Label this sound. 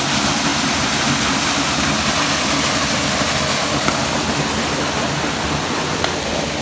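waterfall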